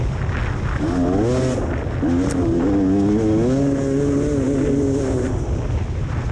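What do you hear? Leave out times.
Two-stroke KTM 300 XC dirt bike engine revving hard and constantly.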